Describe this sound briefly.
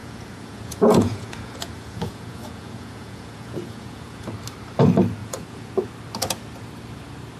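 Scattered metal clicks and knocks of parts and hand tools being handled while reassembling the arm bearing assembly on a canning-line seamer. There are about ten, irregularly spaced.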